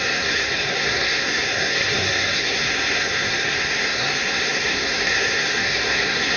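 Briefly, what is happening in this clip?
Oxy-acetylene brazing torch flame hissing steadily as it heats a copper capillary tube to melt brazing rod into a leak.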